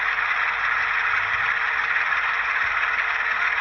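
Sound-decoder diesel engine sound of a GE ES44AC, played through the HO-scale model's small onboard speakers, running steadily at a low throttle setting.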